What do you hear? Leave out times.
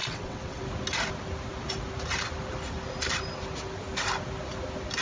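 Long-handled hoe chopping into garden soil.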